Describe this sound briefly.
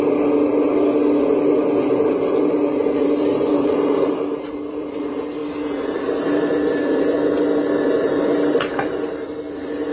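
Radio-controlled scale model of a Liebherr 970 excavator working, its motors and gearing giving a steady mechanical whir that eases off briefly a few times as the arm and bucket move.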